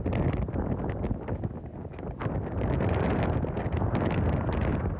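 Strong wind blowing across a phone microphone: loud, gusty buffeting with crackles, swelling to its loudest about halfway through and drowning out any voices.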